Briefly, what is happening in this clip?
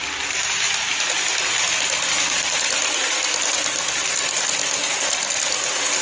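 KATO E231 series N-scale model train running on track: a steady rolling noise with a fast, fine clicking rattle of the wheels and mechanism.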